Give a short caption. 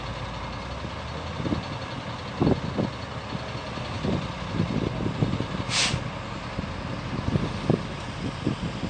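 Diesel engines of a dump truck and a wheel loader running.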